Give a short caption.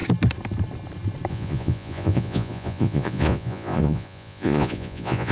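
Handling noise as the camera is moved and set in place.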